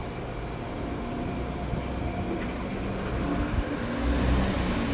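Low, steady rumble of city street traffic, growing louder about four seconds in.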